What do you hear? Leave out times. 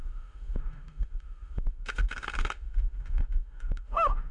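Paintball markers firing: several strings of rapid shots.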